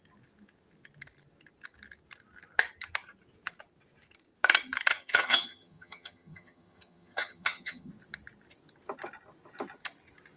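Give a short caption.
Plastic toy locomotive handled in the hand: scattered small clicks and rattles of its plastic parts, with a few louder clusters of scraping and clattering spread through.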